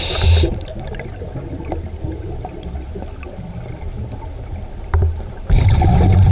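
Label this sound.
scuba regulator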